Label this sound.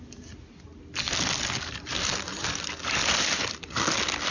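plastic bag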